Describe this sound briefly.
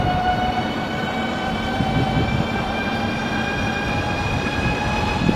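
Electric train approaching, a rumble of wheels on the rails under a whine of several tones that slowly rises in pitch, growing louder as it nears.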